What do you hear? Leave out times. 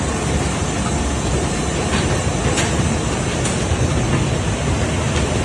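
Curved slat-plate conveyor of the baggage-carousel type running: a steady mechanical rumble from the moving plates and drive chain.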